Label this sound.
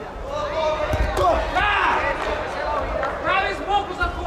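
shouting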